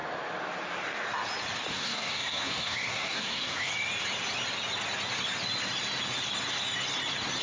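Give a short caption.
A dense, steady chorus of many short high-pitched squeaks and chirps over a background hiss, going on without a break.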